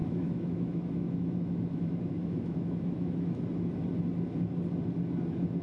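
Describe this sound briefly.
Boeing 737-800 cabin noise at a window seat over the wing on approach: the steady roar of airflow and the CFM56 turbofan engines.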